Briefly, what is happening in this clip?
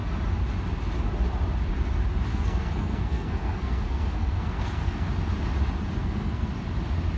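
Cars of a manifest freight train rolling steadily past: a continuous rumble of steel wheels on the rails.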